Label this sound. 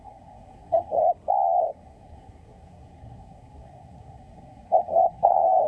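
dove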